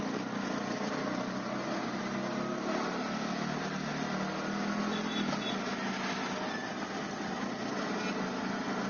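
Auto rickshaw engine running steadily, heard from inside the cabin as it drives; the engine note dips slightly around the middle and picks up again.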